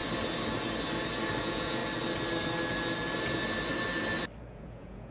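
Electric tilt-head stand mixer running steadily with a motor whine, beating carrot cake batter. About two-thirds of the way through it cuts off abruptly, then after about a second starts again and winds back up to speed.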